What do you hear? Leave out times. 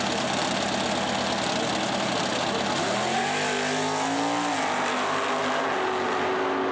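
Two drag racing cars, a classic first-generation Camaro and a modern Camaro, run loud engines at the starting line.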